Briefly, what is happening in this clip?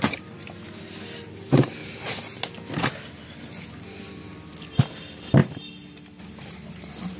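A hand handling a pile of freshly caught reef fish: a few scattered, irregular knocks and thuds as the fish are shifted and lifted.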